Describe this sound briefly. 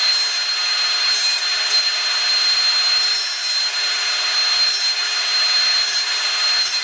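Table saw running, its blade making repeated shallow passes to nibble out a notch in a small wooden strip.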